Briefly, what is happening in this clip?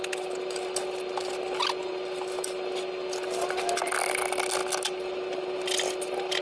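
Light scattered clicks, taps and rubs of small hand tools and hardware being handled at a guitar, over a steady faint hum.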